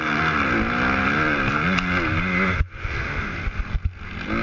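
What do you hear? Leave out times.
Motocross bike engine heard from a helmet-mounted camera, revving up and down over and over as the rider races, with several brief sharp drops as the throttle closes; other bikes can be heard around it.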